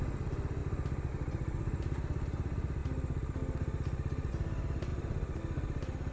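Motorcycle engine running steadily with an even, rapid firing pulse as the bike is ridden at low speed, heard close up from the rider's own bike.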